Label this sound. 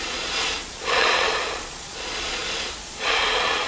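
breathing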